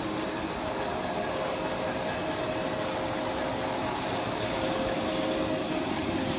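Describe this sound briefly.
Pet-food extruder production line running: a steady machine drone with a couple of held humming tones.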